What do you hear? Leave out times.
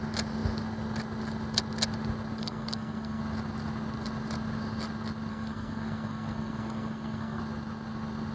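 Plastic clicks of a 3x3 Rubik's cube being twisted by hand to scramble it.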